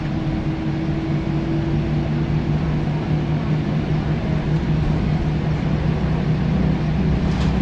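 Scania L94UB bus's rear-mounted diesel engine working under load, heard from the back seat. Its note climbs slightly in pitch and gets a little louder in the second half as the bus pulls harder.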